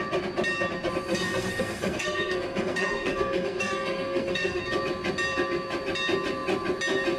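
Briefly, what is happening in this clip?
A Shay geared steam locomotive arriving: its bell rings in a steady rhythm over quick, regular exhaust chuffs that grow denser as it draws near.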